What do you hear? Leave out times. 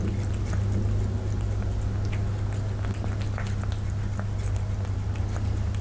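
Persian cats eating up close: chewing and mouth noises as many small clicks, over a steady low hum.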